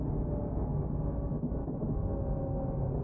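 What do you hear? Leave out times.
Tobu 10030 series electric train heard from inside motor car MoHa 14437 while running on the line: a loud, steady rumble of wheels on rails, with faint steady motor and gear tones.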